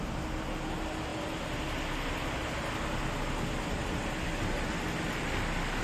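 Nagaragawa Railway Nagara 3 type diesel railcar idling at a standstill, its engine giving a steady running hum.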